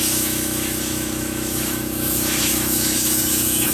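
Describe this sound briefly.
McGraw 21-gallon oil-free air compressor running with a steady hum.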